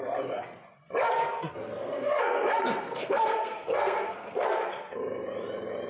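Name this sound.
dog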